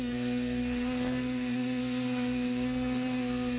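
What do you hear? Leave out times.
Multirotor drone's electric motors and propellers humming, heard from the camera on board.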